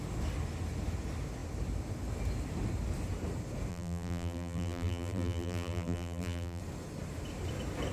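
LVS-86K tram running along the track, heard from inside the passenger car: a steady low rumble of wheels and running gear with a few irregular clacks. A faint high-pitched tone comes and goes in the second half.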